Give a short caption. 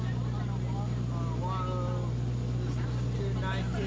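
Cabin drone of a twin turboprop airliner in flight: the engine and propeller give a loud, steady hum made of several low tones.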